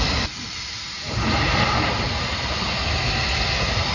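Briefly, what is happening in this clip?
Sea blowhole in lava rock hissing as surging waves force air and spray out through it, with the rush of surf.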